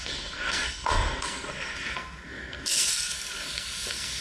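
Small handling taps and a knock about a second in, then a short hiss of a hand pump sprayer misting solution onto the film about three seconds in.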